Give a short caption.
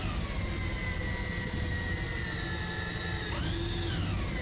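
Cordless drill running at speed, drilling aluminium.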